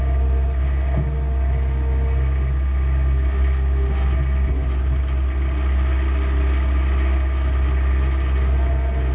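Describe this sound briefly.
Skid steer loader engine running, heard from inside the open operator's cage.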